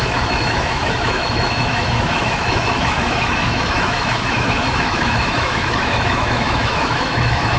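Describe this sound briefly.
Steady low rumble with a faint high whine on and off, from the electric motor and propeller of a distant RC Piper J-3 Cub model airplane in flight.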